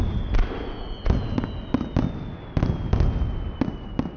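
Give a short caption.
Fireworks finale barrage: aerial shells bursting in rapid succession, dozens of sharp booms with crackling between them.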